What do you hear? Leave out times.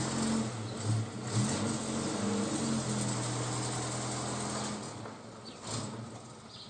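Datsun 1200's engine running, revved up and let fall back to idle several times over.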